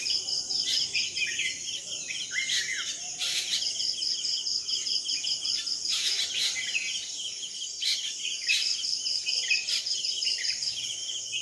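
Outdoor nature ambience: a steady, high, pulsing insect trill like crickets runs throughout, with many short bird chirps and calls over it.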